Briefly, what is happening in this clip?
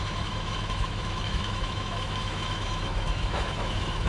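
Old farm tractor engine running steadily while pulling a wagon.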